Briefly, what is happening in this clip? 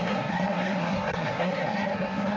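Covered hopper cars of a freight grain train rolling past, a steady rumble of wheels on rail.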